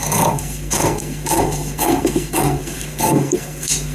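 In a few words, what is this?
scissors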